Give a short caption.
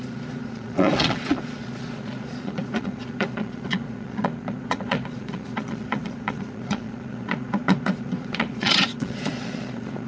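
Clicks, clinks and rattles of electrical wiring work: cables, connectors and small metal parts being handled and set down, irregular and sharp. Underneath, a generator runs with a steady low hum.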